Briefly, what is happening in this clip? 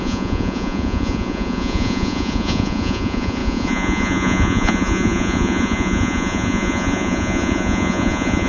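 A steady low mechanical hum with a constant tone, like an idling engine or running machinery.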